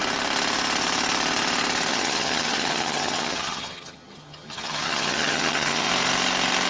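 Consew 255RB-3 walking foot industrial sewing machine, driven by a clutch motor, running steadily as it stitches through heavy leather. It stops for about a second roughly halfway through, then sews on again.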